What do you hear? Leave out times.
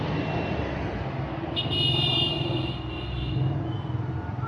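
Steady roadside traffic noise with engines running.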